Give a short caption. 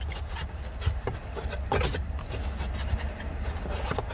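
Hands rustling and tucking a trunk floor liner around a wiring module, with scattered soft taps and clicks.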